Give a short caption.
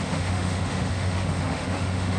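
Kubota DC-70 Plus combine harvester running while it cuts and threshes rice.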